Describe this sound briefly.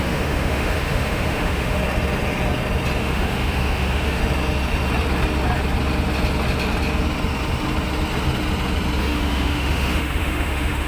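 Heavy diesel machinery running with a steady low rumble: a loaded logging truck and a crawler excavator.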